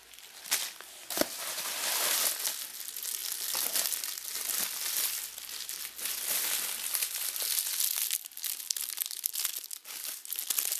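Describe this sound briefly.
Clear plastic bags crinkling and rustling as hands handle and pull them open.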